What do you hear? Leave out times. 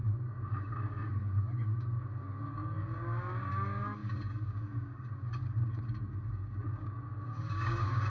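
Subaru WRX STI rally car's turbocharged flat-four engine pulling hard up the hill, its revs climbing and falling again and again as it shifts up through the gears, over a steady drone.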